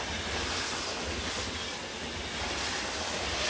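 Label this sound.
freight train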